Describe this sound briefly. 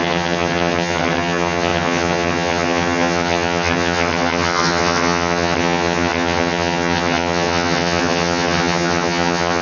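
Steady rushing of surf and wind at the water's edge.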